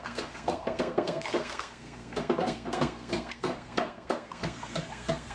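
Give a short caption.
Meat tenderizer pounding Oreo cookies in a small metal saucepan.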